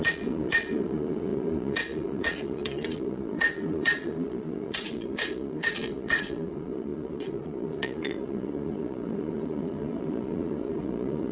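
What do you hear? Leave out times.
Hand hammer forging red-hot leaf-spring steel on an anvil: about two dozen irregular blows in short runs, each with a brief metallic ring. Under them runs a steady low rushing noise that slowly grows louder.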